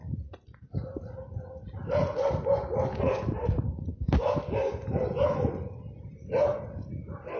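Yard guard dogs barking repeatedly in clusters of short barks, with a sharp click about halfway through.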